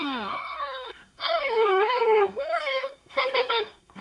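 Drawn-out wordless vocal sounds: a long cry that slides down in pitch, then after a brief break several held, wavering tones.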